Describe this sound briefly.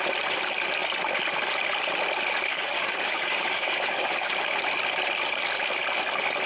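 Small cascade of water pouring from a pipe outlet and splashing into a shallow pool, a steady, even splashing with no change throughout.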